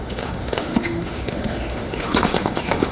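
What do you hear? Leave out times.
Sharp knocks of a paleta frontón rally: a wooden paddle striking the ball and the ball hitting the wall.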